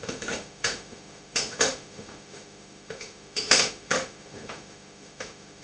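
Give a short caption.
Light metal clicks and clinks in scattered short clusters as a lawn tractor's rear wheel hub hardware is fitted onto the axle by hand and with pliers.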